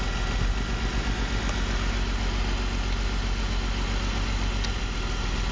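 BMW E46 inline-six idling with a misfire while ignition coils are unplugged one at a time for a power balance test. The misfire is traced to cylinder four, which makes no change in the idle when its coil is pulled.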